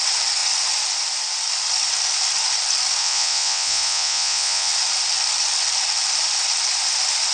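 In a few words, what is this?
hiss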